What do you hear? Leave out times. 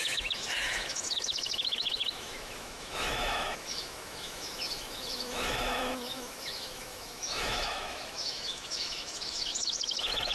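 Nature ambience of small creatures chirping and trilling high up.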